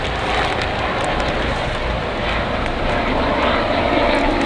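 Steady distant engine drone with outdoor background noise, growing a little louder near the end.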